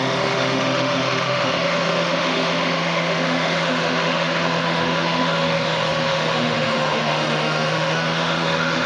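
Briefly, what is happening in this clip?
Bad Boy zero-turn ride-on mower's engine running at a steady speed.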